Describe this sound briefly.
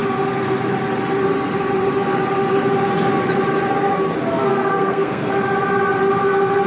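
Diesel-electric locomotive's air horn sounding long, steady blasts as the train approaches.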